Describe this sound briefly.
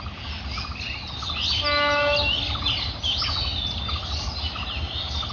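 Small birds chirping throughout.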